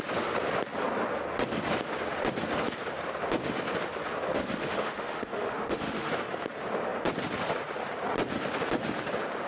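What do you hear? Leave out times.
Nico Flash Bang Battery, a salute cake, firing its shots.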